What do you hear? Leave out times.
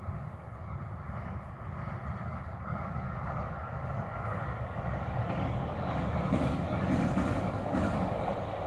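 A train crossing a steel girder railway bridge.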